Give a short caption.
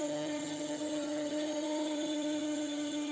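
A CNC router spindle runs with a steady whine while its bit carves relief patterns into a solid wooden door panel.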